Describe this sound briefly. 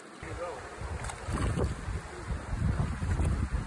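Shallow stream water running steadily.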